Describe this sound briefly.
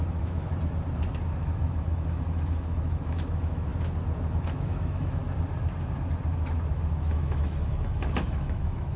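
Scania N94UD double-decker bus's five-cylinder diesel engine and drivetrain running steadily while the bus drives, heard from the upper deck as a low rumble, with body rattles.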